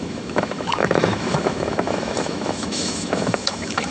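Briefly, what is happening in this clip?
Fixed-spool fishing reel being wound as a hooked bream is played in.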